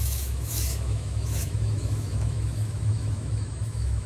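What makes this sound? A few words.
rumble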